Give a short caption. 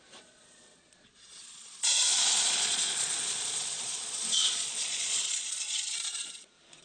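Water pouring and splashing in several spells.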